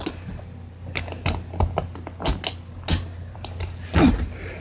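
Scattered sharp clicks and clacks of hard plastic Beyblade tops being handled, about a dozen at irregular intervals.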